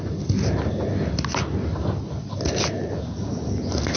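Hands crumbling and rubbing grainy charcoal grit and small lumps between the fingers: a soft gritty rustle with a few sharp crunches, the loudest about one and a half seconds in.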